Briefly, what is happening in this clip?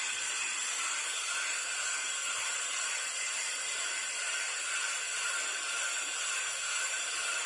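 Angle grinder with a diamond vacuum-brazed cutting disc cutting metal: a steady high-pitched whine over a hiss.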